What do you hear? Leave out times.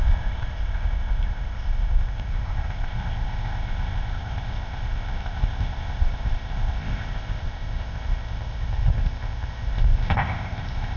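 Motorcycle engine running steadily on the move, with a low rumble of wind on the action camera's microphone.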